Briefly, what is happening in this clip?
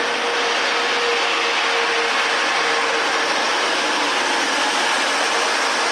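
First TransPennine Express Class 185 diesel multiple unit moving along the platform at close range.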